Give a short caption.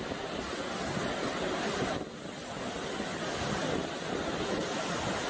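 Water rushing through the open spillway gates of a dam and churning in the river below, a steady rush of noise.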